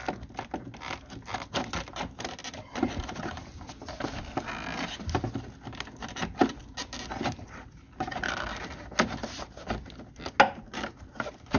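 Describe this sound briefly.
Hands working a car's engine-bay fuse box and its wiring: scattered plastic clicks, rustles and scrapes as tabs are pried and the box and harness are handled.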